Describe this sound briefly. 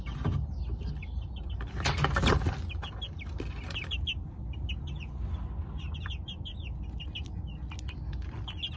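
Young Norfolk Grey chickens cheeping.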